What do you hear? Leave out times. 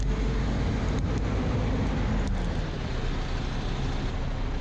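A truck engine running steadily close by as the truck creeps forward and back over plastic toys.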